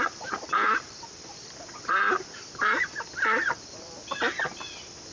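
Poultry calling: about seven short calls with gaps between them, the first two loudest and the rest fading.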